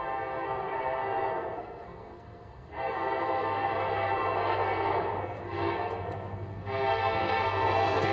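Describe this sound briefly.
Diesel locomotive's multi-note air horn sounding a series of long blasts broken by short ones.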